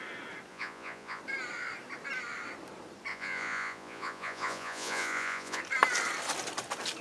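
Birds calling outdoors, a short wavering call repeated about half a dozen times, with a few sharp clicks in between.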